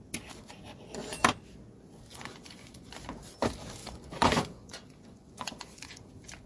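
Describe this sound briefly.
Handling noise from the plastic-framed control board of an opened Panasonic induction rice cooker and small hand tools: scattered clicks, taps and rustles.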